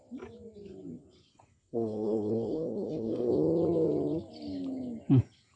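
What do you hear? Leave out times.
A cat calling in long, drawn-out meows: a short wavering call.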